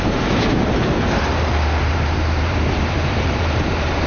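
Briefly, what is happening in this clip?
A truck driving at speed: steady wind noise buffeting the microphone over road noise.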